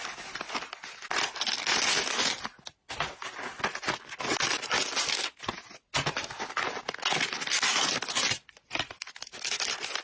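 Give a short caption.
A crinkly plastic bag is handled and cut open with scissors.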